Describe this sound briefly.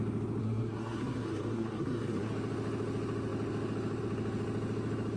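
1976 Chrysler New Yorker's V8 engine idling loud and steady, just started after sitting about three months.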